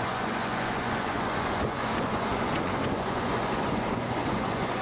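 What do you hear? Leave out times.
A large vehicle engine idling steadily: a constant low hum over even outdoor noise, broken by two brief dips.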